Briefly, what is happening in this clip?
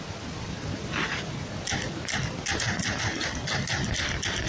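Typing on a smartphone's touchscreen keyboard.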